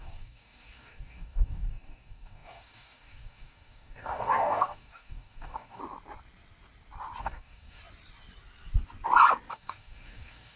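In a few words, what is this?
sizzling meat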